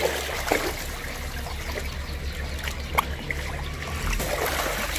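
Pond water sloshing and splashing around a person wading chest-deep and grabbing a large fish, with a few short sharp splashes.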